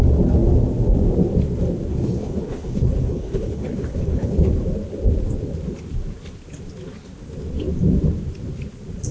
Distant Thunder
Distant rumbling thunder with no rain or other ambient sound.
distant-thunder, far-off-thunder, rumbling-thunder